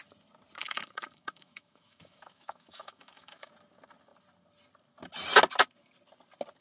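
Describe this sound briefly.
Scattered clinks, knocks and scrapes of hand work on a steel-wire-armoured cable being fixed to a wall with cleats, with metal tools and fixings jangling, several sharper knocks standing out.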